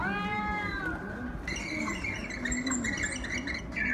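A recorded cat meowing once, a long call that rises and falls, played through a tablet's speaker. About halfway through, a different high, rapidly repeating chirping animal call takes over.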